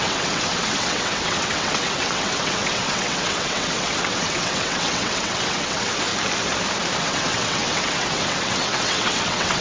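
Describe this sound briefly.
Steady rain on a hard surface, an even hiss of drops throughout, with a low steady tone beneath it from a binaural-beat and isochronic-tone track.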